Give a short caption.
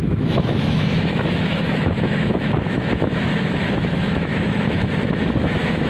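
A passenger train running at speed: the steady rumble of the coaches on the track, with wind buffeting the microphone.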